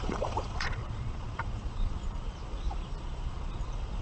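Light scattered clicks and ticks over a low steady outdoor rumble, with one sharp click about a second in as the loudest sound.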